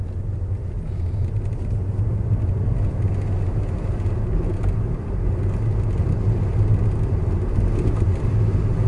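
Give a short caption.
Car driving along a road.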